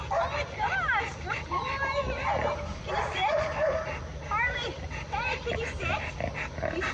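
Coonhound vocalizing in repeated short calls that slide up and down in pitch, over a steady low rumble.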